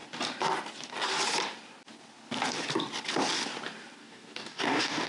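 Cardboard shipping box being opened with a small utility knife: tape slit, cardboard flaps pulled apart and paper packing rustling, in several irregular bursts.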